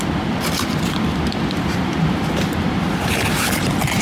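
Packets of crochet hooks and packaging being handled inside a cardboard shipping box: light rustling and scraping, with a single tap about a second in and a short spell of louder rustling about three and a half seconds in.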